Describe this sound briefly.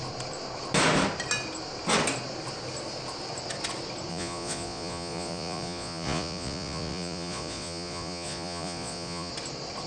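Steady high-pitched insect chirring runs throughout, with a faint regular ticking.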